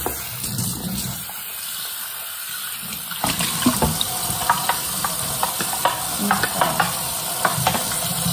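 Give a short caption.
Kitchen faucet running steadily into the sink while clear plastic food containers are rinsed under it, knocking and clattering against each other and the sink.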